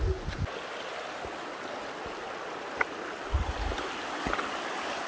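Shallow mountain creek rippling over stones, a steady rushing hiss. Brief low rumbles on the microphone near the start and again about three and a half seconds in.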